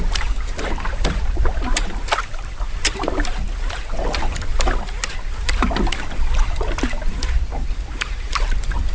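Small waves lapping and slapping against the hull of a drifting fishing boat, with irregular splashy ticks and gurgles over a steady low rumble of wind on the microphone.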